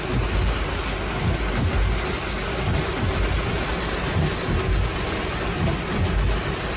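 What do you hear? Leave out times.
Heavy rain falling on a car's roof and windscreen, heard from inside the cabin: a steady hiss over a dense, uneven low rumble.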